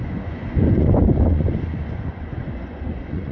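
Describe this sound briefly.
Class 37 diesel locomotive's English Electric V12 engine running as it draws away light engine, a thin steady whistle over the rumble.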